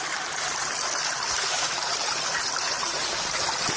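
A mountain creek running low, its water flowing with a steady, even rush.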